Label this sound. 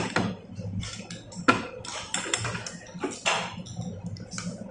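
tableware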